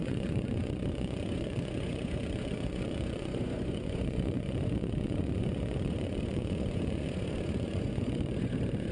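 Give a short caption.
Go-kart engine running hard, heard from a camera mounted on the kart.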